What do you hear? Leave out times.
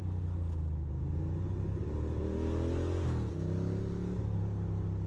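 The 2006 Ducati Monster 620's air-cooled V-twin engine running under way in traffic, its revs rising and falling several times as the rider accelerates and eases off.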